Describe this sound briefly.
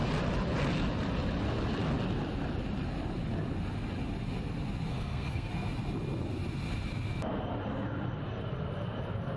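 F-22 Raptor's twin jet engines at takeoff power.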